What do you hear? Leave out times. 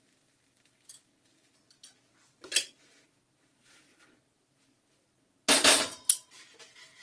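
Kitchen clatter of hard objects, among them a small cast-iron pan, being handled and set down on a wooden cutting board.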